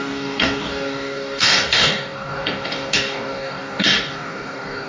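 Click-type torque wrench on a compact tractor's front wheel bolts: about six sharp metallic clicks at uneven intervals, two close together just before two seconds in. Each click marks a bolt reaching the set torque of 65 to 69 foot-pounds. A faint steady hum runs underneath.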